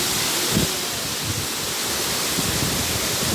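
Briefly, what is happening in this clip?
Mountain stream water rushing over a rocky cascade below a waterfall: a steady, full rush of white water.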